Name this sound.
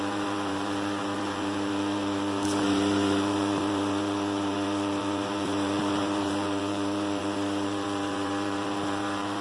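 street lamp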